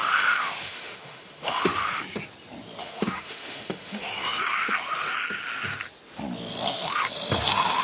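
A zombie's raspy growling and snarling in repeated rough bursts, with scattered short knocks.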